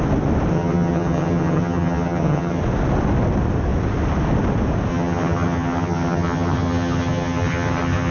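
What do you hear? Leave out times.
Rushing airflow buffeting the camera's microphone during wingsuit flight.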